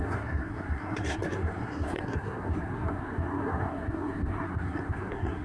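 Steam traction engine moving slowly, its engine beating in a steady low rhythm of several beats a second, with one sharp knock about two seconds in.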